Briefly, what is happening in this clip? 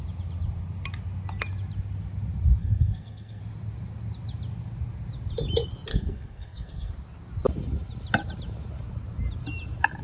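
Scattered short bird calls over a low rumble, with a few sharp clinks of a metal skimmer against a cooking pot and a china bowl as rice is served.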